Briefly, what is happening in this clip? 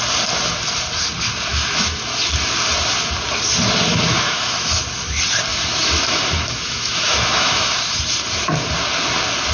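Hands rubbing and kneading an oiled, powdered leg in a massage, palms sliding over skin in irregular scratchy strokes.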